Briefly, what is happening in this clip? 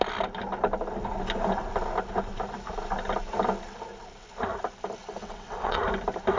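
49er skiff sailing fast: water rushing and splashing along the hull, with frequent short knocks and clicks.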